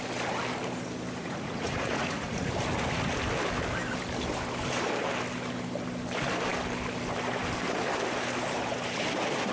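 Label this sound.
waves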